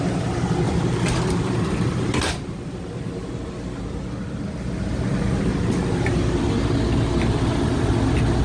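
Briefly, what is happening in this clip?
A steady low mechanical rumble and hum.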